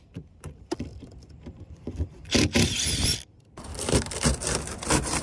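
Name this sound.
carpet removal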